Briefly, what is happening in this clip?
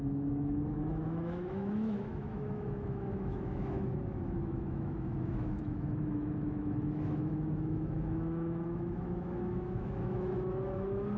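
Nissan GT-R's twin-turbo V6 engine heard from inside the cabin while driving.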